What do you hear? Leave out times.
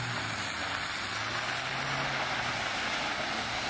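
Renault Duster 4WD's engine revving up and down as the car skids and drifts on wet mud, over a steady rushing noise.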